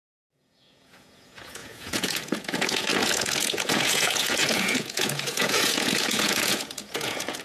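Plastic shrink-wrap on a six-pack of 2-litre water bottles crinkling and crackling as it is pulled at, with many sharp cracks, as someone struggles to tear it open. It starts about one and a half seconds in.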